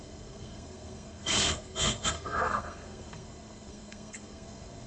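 A person's breath near the microphone: a short sharp exhale or sniff about one and a half seconds in, followed by a few fainter breath sounds, over a faint steady hum.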